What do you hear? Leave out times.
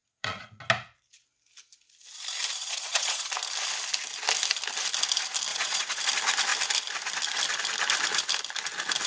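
Small beads pouring out of a plastic piping bag into a bowl as a dense rattling stream, with crinkling of the bag and scattered sharp clicks of beads landing.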